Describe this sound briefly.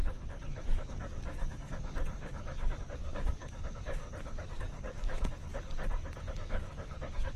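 A dog panting rapidly and evenly, close to a camera strapped to its body, with low rumble from the mount rubbing and jostling.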